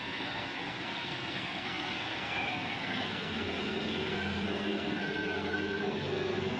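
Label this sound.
haul truck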